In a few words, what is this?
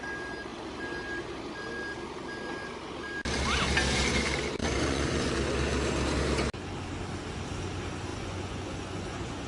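backup alarm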